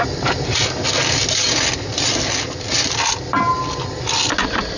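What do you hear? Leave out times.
Coffee beans rattling and clinking in a glass jar and metal containers, with taps and clatter of handling.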